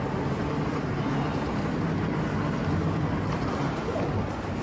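Steady background ambience inside a large shopping mall: an even low hum with a hiss above it, no distinct events.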